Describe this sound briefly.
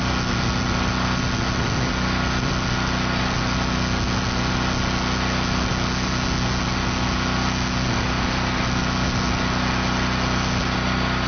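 A small engine running steadily at constant speed, with the crackling hiss of a MIG welder's arc as a steel pole is welded at its base.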